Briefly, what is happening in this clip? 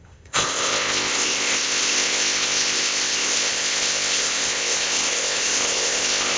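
Kobalt cordless impact wrench hammering steadily as it runs a rear lift-kit bolt down tight.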